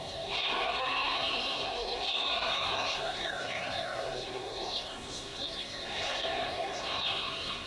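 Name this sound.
sheep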